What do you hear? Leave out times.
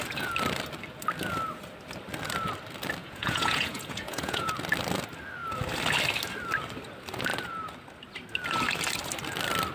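House sparrow bathing in a bucket of water.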